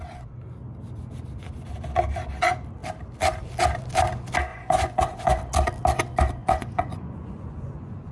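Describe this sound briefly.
Chef's knife chopping on an end-grain wooden cutting board.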